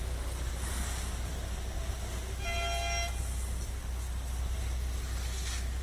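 Wind buffeting the microphone over a steady low rumble by the sea, with a short horn toot lasting under a second about two and a half seconds in.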